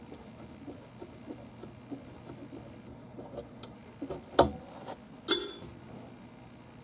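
EL84 power tube in a VOX AC10C1 tube amp being rocked and pulled out of its socket: faint ticks and scrapes of the pins working loose, then two sharper glassy clicks about a second apart as the tube comes free of the socket and its retaining spring.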